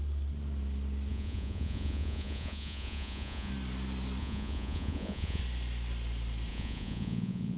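Car engines running at low revs, a steady deep hum with small shifts in pitch, as a Mk3 Volkswagen Golf VR6 rolls slowly up close. Near the end the sound brightens with a brief rise in revs.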